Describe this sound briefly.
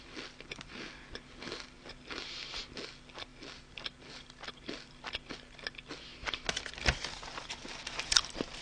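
Close-miked crunching and chewing of Honey Butter Chip potato chips, many short crisp crunches, with the foil-lined chip bag crinkling as a hand reaches in.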